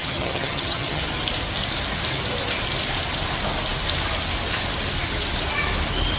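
Outdoor street ambience: a steady hiss of town noise with low rumble and faint, indistinct voices of passers-by.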